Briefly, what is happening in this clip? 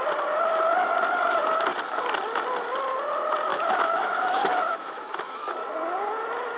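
Electric RC car drivetrain whining, its pitch rising and falling as the throttle is worked, with a few knocks as the car bounces over rough ground.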